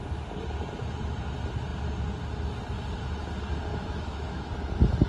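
Steady low outdoor rumble of wind on the microphone, with a short burst of louder low buffeting near the end.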